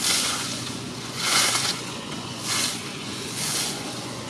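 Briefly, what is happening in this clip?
Long-tailed macaque biting and chewing a hard green mango.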